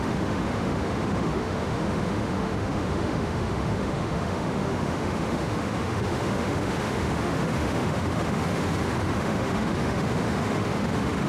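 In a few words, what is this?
ocean surf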